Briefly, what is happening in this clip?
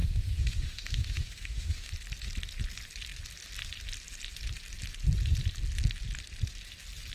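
Food sizzling in a frying pan: a steady hiss dotted with small crackling pops, over irregular low rumbles.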